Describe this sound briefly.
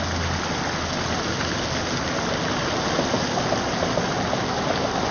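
Steady splashing hiss of water from a pond's spray fountain.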